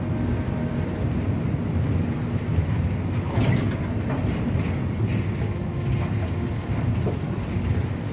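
Express passenger train running over a steel truss bridge, heard from inside an air-conditioned coach: a steady rumble and clatter of wheels on rails, with a sharper clank about three and a half seconds in.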